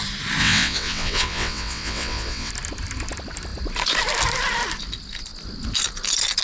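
Baitcasting reel being cranked on a lure retrieve: a sharp click about one and a half seconds in, then the rapid fine ticking of the reel turning, denser and louder near the end.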